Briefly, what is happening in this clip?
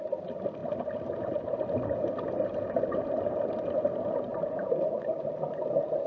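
Underwater ambience.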